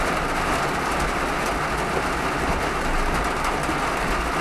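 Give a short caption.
Car driving on a wet road in heavy rain: a steady hiss of rain and tyres on the wet surface over a low road rumble.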